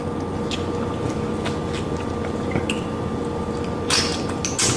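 Mostly quiet, with a few faint soft ticks as a deep-fried lobster tail is pulled apart by hand, then two sharp wet mouth smacks a little after four seconds in as fingers are licked.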